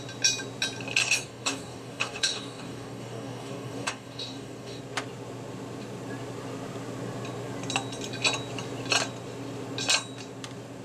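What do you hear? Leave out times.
Steel bolts, nuts and washers clinking and ringing against a metal bracket as they are fitted by hand, in several bunches of sharp metallic clicks. A steady low hum runs underneath.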